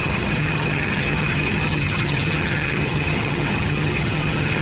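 Steady outdoor background noise: a low rumble with a thin, steady high-pitched tone over it.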